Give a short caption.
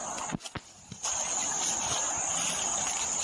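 Insects singing in a steady high-pitched drone.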